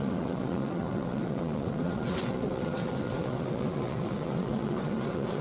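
EF63 electric locomotive humming steadily, a layered machine drone with a couple of thin steady tones over it and a few faint light ticks in the middle.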